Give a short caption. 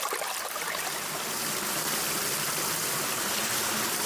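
Water rushing and splashing over rocks in a stream.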